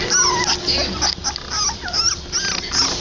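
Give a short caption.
A litter of three-week-old American Pit Bull Terrier puppies squealing and whimpering: many short, high, wavering squeaks overlapping one another, over a steady low hum.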